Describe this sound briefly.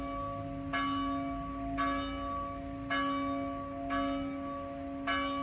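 The largest church bell, cast in 1948 by the Silesian Bell Foundry, tolling.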